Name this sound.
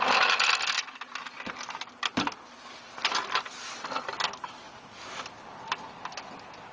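floor jack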